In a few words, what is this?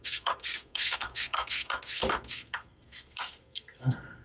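string winder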